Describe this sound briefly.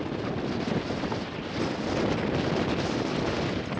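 Wind buffeting the camera microphone, with small clicks and rattles of a plastic tackle box and hook packet being handled.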